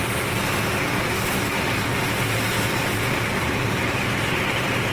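Steady sizzle and hiss from a gas griddle top, with chicken browning under a cover and the burners running.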